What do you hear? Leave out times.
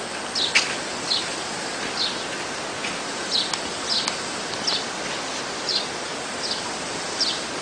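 A small bird calling over and over.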